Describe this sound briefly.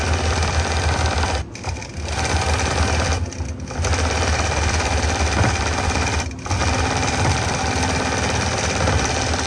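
Computer-guided longarm quilting machine stitching straight lines across a quilt.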